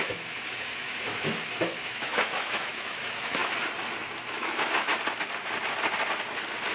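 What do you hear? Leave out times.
Onions and bacon hog jaws sizzling and crackling in hot fat in a pot as frozen collard greens go in.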